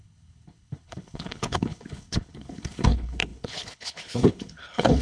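Starting about half a second in, a chaotic handheld recording of rustling and scraping, broken by a rapid run of sharp knocks and heavy thuds. The loudest thuds fall about two seconds apart, like blows against a car.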